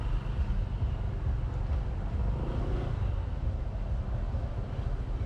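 Steady low rumble of a moving vehicle driving through city traffic, with road and wind noise on the microphone.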